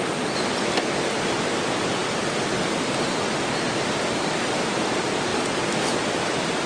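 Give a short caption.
Steady rushing of a mountain stream running close by: a full, even wash of water noise, with a few faint ticks and brief dips in level.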